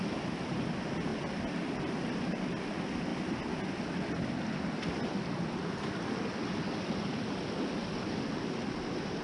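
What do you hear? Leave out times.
Fast-flowing mountain stream rushing over rocks close by, a steady loud rush of water.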